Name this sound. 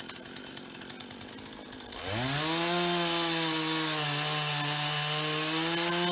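chainsaw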